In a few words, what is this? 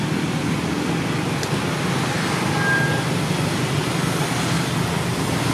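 traffic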